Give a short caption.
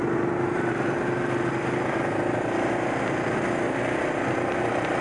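ATV engine running while riding over a rough trail.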